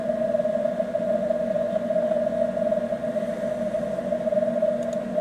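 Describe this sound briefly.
A CW beacon's Morse code tone of about 650 Hz from an Si5351a 144 MHz beacon, downconverted and received on a Hermes SDR in CW mode.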